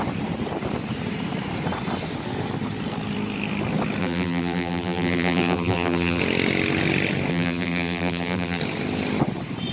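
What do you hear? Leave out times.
Busy roadside ambience: motor vehicles, motorcycles among them, passing with engine pitch shifting as they go by, under a steady hum of traffic and people's voices.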